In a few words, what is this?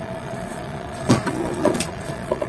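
spoon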